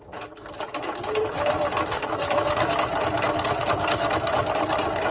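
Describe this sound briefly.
Electric sewing machine free-motion stitching with its feed dogs dropped: the motor whines under a fast, even run of needle strokes.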